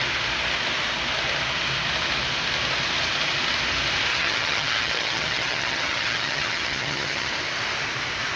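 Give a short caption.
HO-scale model diesel locomotives running along the layout track: a steady rushing hiss of small wheels and motors, with light clicks in the first part.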